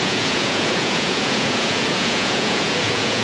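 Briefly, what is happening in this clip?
Loud, steady rush of falling water, even and unbroken throughout.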